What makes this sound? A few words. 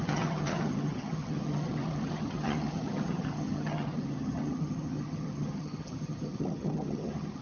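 excavator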